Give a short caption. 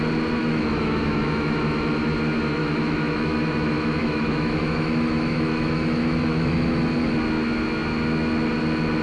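Syma X5C quadcopter's four small brushed motors and propellers whining steadily in flight, very loud and close as heard from the drone's own onboard camera.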